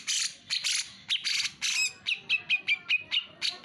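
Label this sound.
bulbul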